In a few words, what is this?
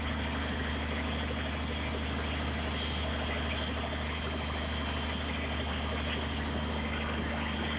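generator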